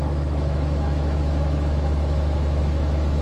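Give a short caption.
Bulldozer's diesel engine running steadily under load, a deep continuous drone.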